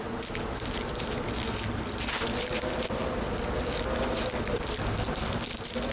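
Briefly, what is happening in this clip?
A golden mole burrowing into loose desert sand, with a dense, irregular patter of sand grains scattering and shifting. Underneath runs a faint low tone that wavers up and down.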